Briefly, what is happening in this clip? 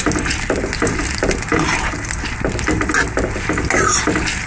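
Metal spatula stirring and scraping sliced onions frying in oil in a metal karahi.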